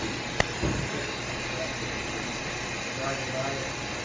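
Steady machinery hum and hiss from dry-cleaning equipment, with one sharp click just after half a second in and a soft knock about a second in.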